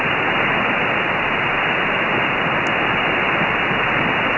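Shortwave receiver hiss on the 20-metre band in upper-sideband mode. It is a steady noise that cuts off sharply at about 3 kHz at the edge of the receiver's 2.9 kHz audio filter.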